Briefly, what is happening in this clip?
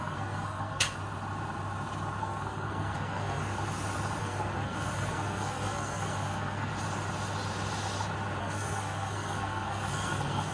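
Wood lathe running steadily with a low hum and an even rushing noise as the palm-wood piece spins while it is sanded and burnished by hand.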